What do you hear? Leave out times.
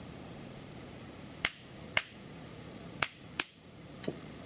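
Sharp metallic knocks and clicks of hand tools on a carburetor as its float bowl is opened.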